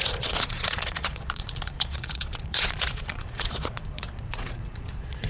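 A trading-card pack's wrapper crinkling and crackling as it is torn open and the cards are pulled out, in dense irregular crackles that thin out over the last couple of seconds.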